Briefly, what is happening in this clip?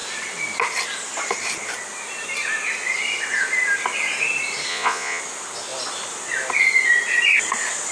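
A kitchen knife knocking down on a wooden cutting board in separate, irregular strokes while slicing olives, over a steady high insect drone.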